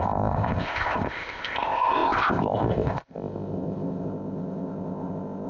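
Shouts and splashing water as people go down a natural rock water slide into a pool. After a sudden break about three seconds in, a steady, muffled rush of water.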